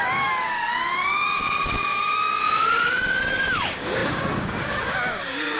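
ImmersionRC Vortex 180 racing quadcopter's motors and propellers whining, the pitch climbing steadily under throttle for about three and a half seconds, then dropping sharply as the throttle is chopped. A lower, wavering whine follows as the quad tumbles and recovers.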